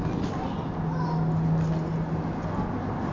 Whitehorse Rd, Balwyn VIC, Australia - Exit train, cross road
exiting 109 tram and cross the road in balwyn